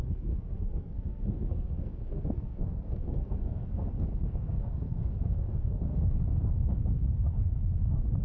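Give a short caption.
Wind rushing over the microphone of a camera hanging under a parasail.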